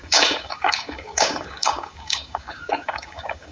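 Close-miked chewing and wet mouth sounds of people eating soft fried eggs: irregular sticky smacks and clicks, the loudest about two-thirds of half a second in and again near the middle.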